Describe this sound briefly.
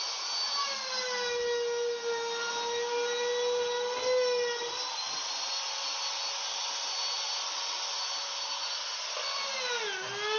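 Old Bosch handheld router with a steel grinding bit, running at speed with a high steady whine while grinding paint out of a sash window's parting bead groove.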